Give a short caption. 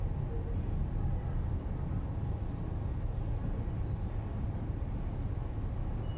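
Cabin running noise of an MTR East Rail Line R-Train.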